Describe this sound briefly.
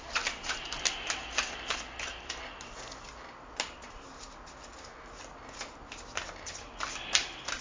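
A deck of tarot cards shuffled by hand.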